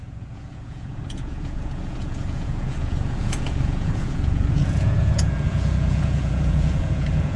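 Sailboat's inboard diesel engine running with a steady low rumble that grows louder over the first few seconds, with a few faint clicks over it.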